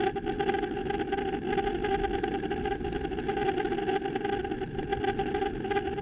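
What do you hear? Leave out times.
Riding noise picked up by a bicycle-mounted camera while cycling on a city street: a steady rumble of rolling and wind with a constant hum.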